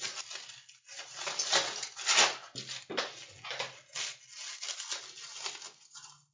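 Plastic cling film crinkling and crackling in irregular bursts as it is pulled open by hand from around wrapped puff pastry, loudest about one and a half to two and a half seconds in.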